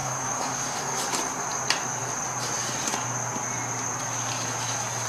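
Plastic tire lever sliding around a bicycle wheel's rim to unseat the tire bead, giving faint scrapes and a few small clicks. Under it runs a steady high-pitched whine and a low hum.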